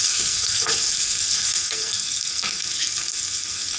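Chopped onions sizzling in vegetable oil in a nonstick frying pan as they are sautéed and stirred with a wooden spoon: a steady, fairly quiet frying hiss with a few sharp clicks.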